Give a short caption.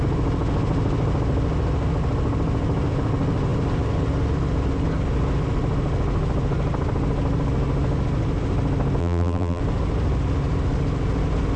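Helicopter in flight: a loud, steady, deep drone of engine and rotor, with no change in pitch or level.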